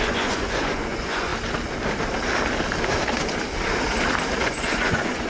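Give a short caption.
Mountain bike riding fast down a dirt singletrack: a steady rush of tyres on dirt and wind, with the bike rattling over bumps.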